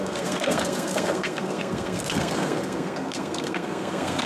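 Electrical wires rubbing and scraping as they are fed by hand into conduit, with scattered short clicks over a steady low background.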